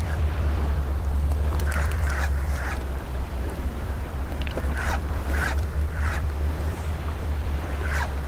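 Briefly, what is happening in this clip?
Spinning reel being cranked to retrieve line, a faint raspy whirring that comes in short, uneven bursts with a few light clicks, over a steady low rumble of wind on the microphone.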